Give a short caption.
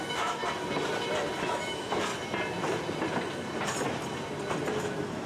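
Steam locomotive's six-chime boiler-tube whistle blowing one long chord over loud steam hiss as the engine passes.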